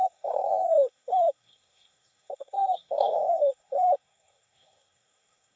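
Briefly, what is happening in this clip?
Male spotted dove (tekukur) giving its cooing call.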